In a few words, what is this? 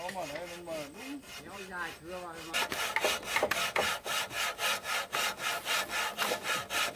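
hand saw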